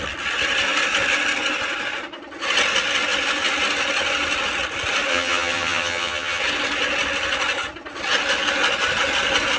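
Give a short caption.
Wood lathe spinning a coconut palm log blank while a turning tool cuts into it: a continuous scraping cutting noise over the machine's steady hum.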